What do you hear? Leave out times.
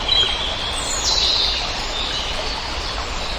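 Birds chirping and calling in short scattered phrases over a steady outdoor background hiss.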